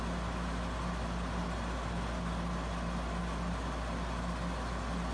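Steady low hum of background noise with a faint steady tone, unchanging throughout.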